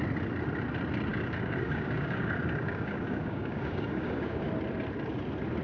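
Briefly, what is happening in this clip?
Freight train hopper wagons rolling past: a steady rumble of steel wheels on the rails with a continuous high metallic squeal.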